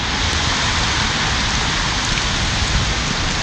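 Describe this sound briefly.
Steady rain falling on the wet footpath and plants, mixed with wind noise on the microphone, with a few faint ticks of drops.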